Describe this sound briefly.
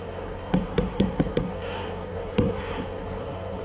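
Apple Pencil tip tapping on an iPad's glass screen to draw dots.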